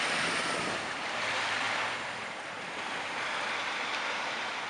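Peterbilt heavy wrecker's diesel engine and tyres passing close as it tows a small cube truck, over a steady rush of city traffic.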